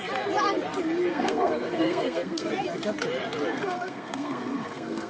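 Indistinct chatter of several men's voices talking over one another, with a few faint sharp clicks.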